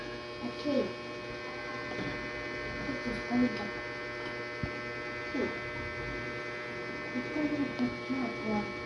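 A steady electrical hum made of several even tones, with faint short pitched sounds coming and going over it.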